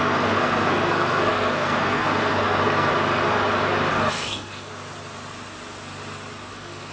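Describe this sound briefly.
CNC plasma cutter cutting steel plate: a loud steady hiss of the plasma arc and its air jet.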